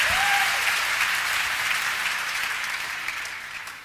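Concert audience applauding, dying away steadily over about five seconds.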